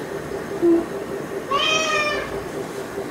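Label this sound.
cat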